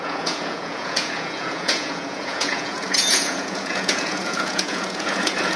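Automatic paper bag making machine running: a steady mechanical clatter with a sharp knock repeating about every three-quarters of a second. About three seconds in there is a brief louder rattle.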